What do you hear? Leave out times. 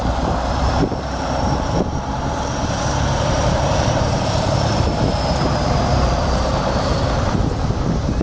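An engine on a spreader truck running steadily.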